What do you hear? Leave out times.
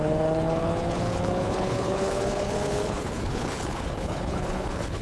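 Motorcycle engine accelerating through the gears.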